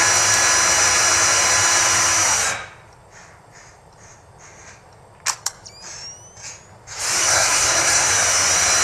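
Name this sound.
drill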